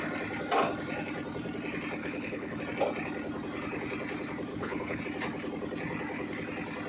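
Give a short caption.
Truck engine idling steadily.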